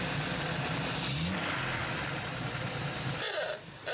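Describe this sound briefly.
1947 Bentley Mark VI's 4¼-litre straight-six running at idle.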